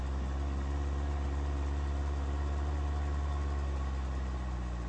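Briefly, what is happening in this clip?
Off-road 4x4's engine running steadily at a constant speed, loud and close, with a low, even hum and no revving.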